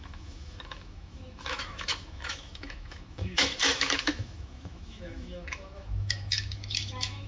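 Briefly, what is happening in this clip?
Plastic toy pieces being handled: scattered clicks and rattles from a toy pop-up toaster and toy washing machine.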